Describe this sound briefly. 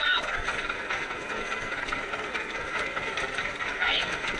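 Vintage John Deere tractor engine running steadily under way, heard from the operator's seat.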